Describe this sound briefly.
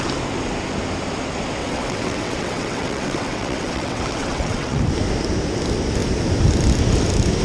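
Ocean surf washing onto the beach, a steady rushing noise.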